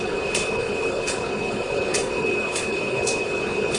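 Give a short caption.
Ridgid R4520 table saw ripping plywood into thin strips.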